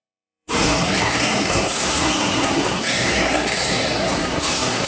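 Silence, then about a second in the sound cuts in abruptly: the steady din of a busy badminton hall, with several voices and the knocks of play on the courts.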